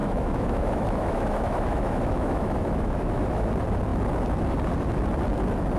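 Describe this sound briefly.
Saturn V first-stage rocket engines firing at liftoff: a very loud, steady, deep rumbling noise with no breaks.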